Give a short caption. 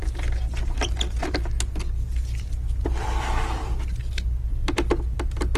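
Small screwdriver working the screws out of the bottom edge of an all-in-one computer: a string of light clicks and ticks of the tip and screws against plastic and metal.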